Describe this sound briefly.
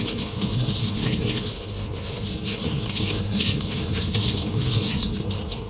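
Tap water running into a stainless steel sink, splashing as hands rub and rinse mangoes under the stream.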